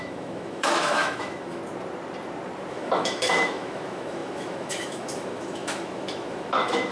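Metal tongs and a spoon clinking against glass canning jars and a funnel as onions are dropped into the jars: about seven sharp clinks at uneven intervals, some ringing briefly.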